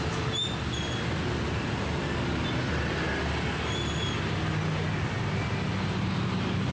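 Busy road traffic, mostly small motorcycles and scooters riding past at close range: a steady mix of engine hum and road noise. The sound cuts off abruptly right at the end.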